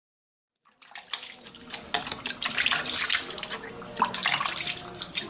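Hands being washed with water over a plastic water dipper: irregular splashing and dripping that starts about a second in.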